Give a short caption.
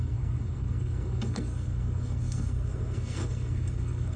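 Steady low machine rumble.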